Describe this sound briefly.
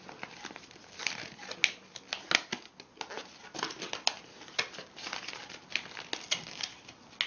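A sheet of paper being folded and creased by hand: irregular crinkling and rustling, with many short sharp crackles as the folds are pressed down.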